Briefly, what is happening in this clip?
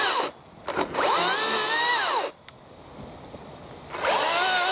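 Makita 36 V (twin 18 V) brushless battery chainsaw cutting through fallen branches in three bursts.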